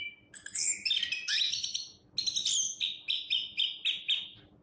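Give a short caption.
Chestnut-capped thrush (anis kembang) singing: varied whistled phrases and fast trills in several long bursts with short pauses between.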